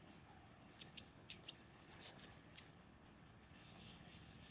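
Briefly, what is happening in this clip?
Blood-breasted flowerpecker (cabai gunung) calling.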